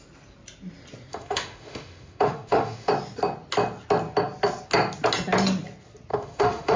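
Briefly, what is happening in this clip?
Eating sounds at a meal table.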